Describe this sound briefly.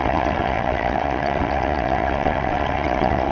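Steady underwater water noise, an even rushing hiss without any distinct events, picked up by a submerged camera.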